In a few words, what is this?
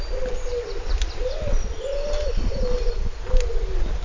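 pigeon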